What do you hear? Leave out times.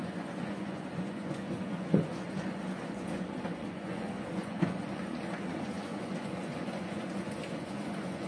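Sweet potato leaves and sardines stir-frying in a frying pan: a steady sizzle over a low hum.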